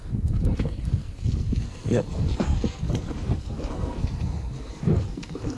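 Wind buffeting an action camera's microphone on a small boat: an uneven low rumble with scattered brief knocks.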